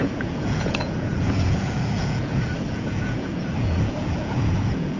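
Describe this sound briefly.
JCB 4CX backhoe loader's diesel engine running while its front bucket scrapes and pushes soil.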